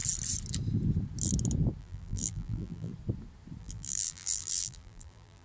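Fishing reel's drag buzzing in several short bursts, the longest about a second, as a hooked sturgeon pulls line. Wind rumbles on the microphone.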